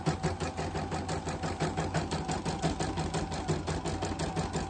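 CNY E900 portable embroidery machine stitching a test design after servicing: a steady rhythmic clatter of about six stitches a second over a steady motor hum.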